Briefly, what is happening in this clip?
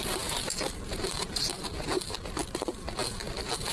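Close-up crunching of crushed ice being bitten and chewed, in rapid crisp crunches, along with a metal spoon scraping and scooping ice in a plastic tub.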